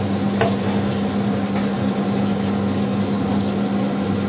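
Steady low hum with a faint hiss of background room noise, and one faint tap about half a second in.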